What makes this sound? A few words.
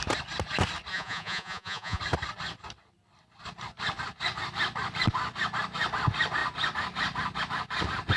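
hand saw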